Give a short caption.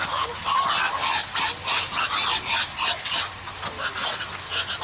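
Muscovy ducks calling: a run of short, breathy huffing calls in quick succession.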